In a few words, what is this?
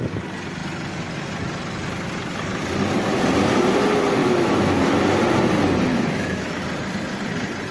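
truck engine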